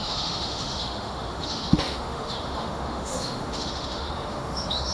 вулиця Шмідта, місто Костянтинівка, Donetsk Oblast, Украина - Птицы среди руин
Щебет птиц в поросших кустами остатках зданий
Звук:
Zoom H2n
Donetsk Oblast, Ukraine, October 2018